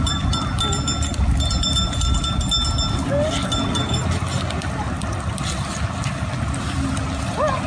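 Wood fire crackling with scattered sharp pops over a steady low rumble of the river running beside it. A thin, steady high whine comes through during the first half, and there is a brief distant animal call.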